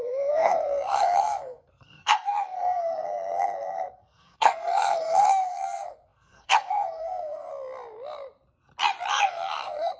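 French bulldog howling: six drawn-out howls of one to two seconds each, separated by short pauses, most sagging in pitch at the end.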